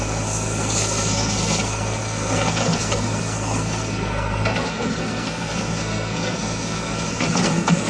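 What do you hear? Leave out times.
JCB 3DX backhoe loader's diesel engine running steadily as the backhoe digs and loads soil.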